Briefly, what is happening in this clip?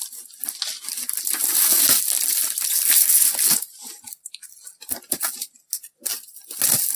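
A cardboard shipping box being torn open by hand, with crinkling of its packing, in irregular bouts of tearing and rustling.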